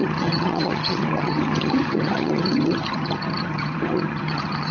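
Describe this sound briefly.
Water lapping and slapping against the hull of a small fishing boat in choppy water, a soft irregular patter, over a steady low hum.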